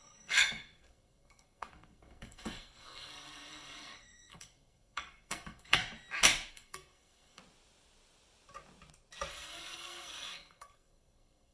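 Ridgid 18V cordless drill running in two short bursts as it drives screws into a ceiling fan's mounting plate, its motor pitch rising and falling. Between the bursts come several sharp clicks and knocks, the loudest sounds, about half a second in and around five and a half seconds in.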